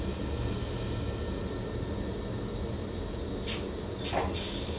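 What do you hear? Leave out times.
Cab sounds of an NS SGM Sprinter electric train.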